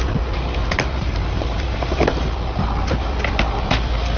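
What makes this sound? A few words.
screws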